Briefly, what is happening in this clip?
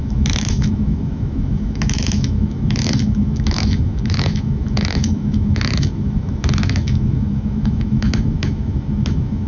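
Rotating bezel of an Emporio Armani AR11360 stainless-steel chronograph being turned by hand. Its ratchet clicks in about a dozen short runs of rapid clicks.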